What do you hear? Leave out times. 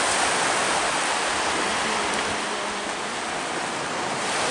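Sea surf washing onto a beach.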